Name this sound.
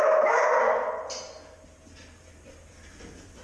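dog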